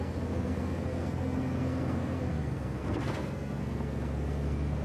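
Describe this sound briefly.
On board a 1999 NovaBus RTS transit bus.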